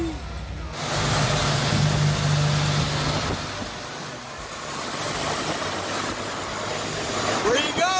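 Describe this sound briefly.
Peterbilt 389 semi truck's diesel engine running with a steady low hum, heard from the cab.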